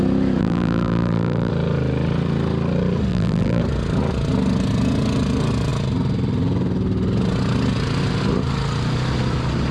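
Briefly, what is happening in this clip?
Honda ATV engine running under load through mud, its pitch rising and falling as the throttle is worked.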